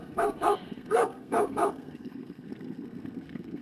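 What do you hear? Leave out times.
A dog barking in quick runs of short, sharp barks.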